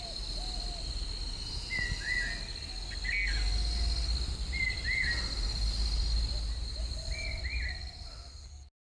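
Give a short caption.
Roosters and other birds calling.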